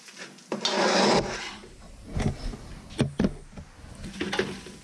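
A wooden spoon stirs and scrapes a dry flour-and-vegetable mixture in a stainless steel pot. About a second in there is a short sliding scrape as the pot is moved back onto the electric hob. Then come a few sharp knocks, two of them close together near the middle.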